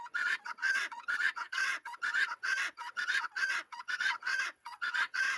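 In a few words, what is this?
guinea fowl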